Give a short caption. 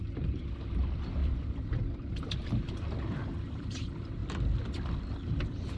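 Small skiff's outboard motor idling with a steady hum over a low rumble, with scattered sharp knocks and clacks.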